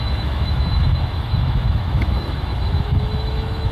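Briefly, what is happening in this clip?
Jet airliner engines running.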